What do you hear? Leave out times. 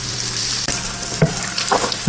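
Sheepshead fillets frying in butter in a skillet: a faint, steady sizzle with scattered pops and crackles.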